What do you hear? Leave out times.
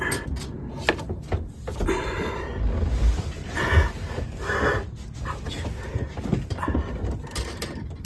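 Scattered small clicks, taps and rattles of hands working a kitchen faucet's supply hoses and mounting hardware up behind a sink, in a cramped cabinet.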